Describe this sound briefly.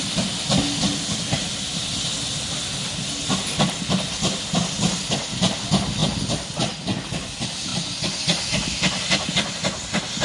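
GWR Small Prairie 2-6-2 tank locomotive No. 5541 pulling away with its train.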